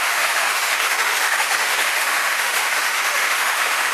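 Studio audience applauding, steady and sustained.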